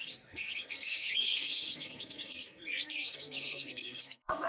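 Many small caged birds chirping and twittering together in a dense, continuous chorus, which cuts off abruptly about four and a half seconds in.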